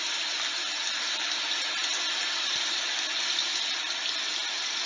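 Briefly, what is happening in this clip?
Garlic, chili and ginger slices sizzling steadily in hot sesame oil in a frying pan as they brown, with a steady machine-like hum underneath.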